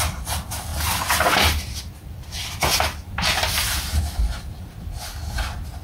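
Paper pages of a booklet being handled and turned, rustling in a few short bursts, the loudest about one and a half seconds in.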